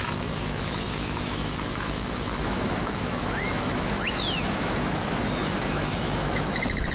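Forest ambience: a steady high-pitched insect drone, a few short rising bird chirps about halfway through, and a buzzy pulsed call near the end.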